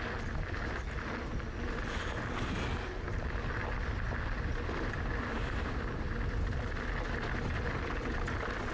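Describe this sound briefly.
Wind buffeting the microphone over tyres rolling on a dirt trail, with the Giant Trance E+ 2 electric mountain bike rattling and knocking over bumps.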